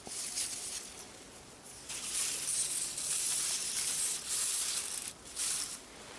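Rustling hiss that swells and fades in uneven waves, the longest lasting about two seconds, with a faint click near the end.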